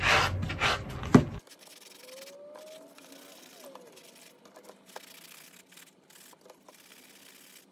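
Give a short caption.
A rusty steel chisel blade being scrubbed with an abrasive sanding sponge in lemon juice and rock salt to strip the rust.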